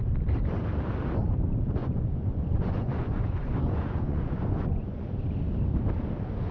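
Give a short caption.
Loud rushing airflow buffeting the microphone during a fast speed-wing flight, a steady roar that swells and dips in gusts.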